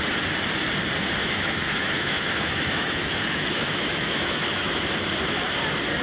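Torrential rain pouring onto a conservatory roof: a steady, loud rushing hiss.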